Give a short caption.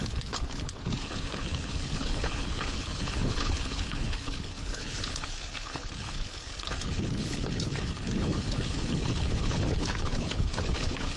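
Mountain bike riding down a dirt forest trail: tyres rolling over packed dirt and loose stones with a steady rumble, scattered knocks and rattles from the bike over bumps, and wind on the microphone.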